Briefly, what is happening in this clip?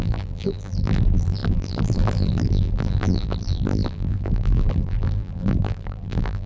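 A hiker's running footsteps down a trail: quick, irregular footfalls over a heavy low rumble.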